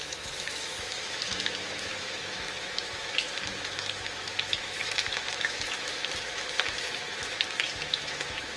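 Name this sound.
deep frying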